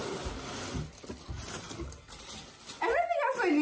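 Paper and tissue paper rustling as hands dig into a cardboard box and pull out the packing, with a few soft knocks. About three seconds in, a drawn-out excited exclamation, falling in pitch, takes over.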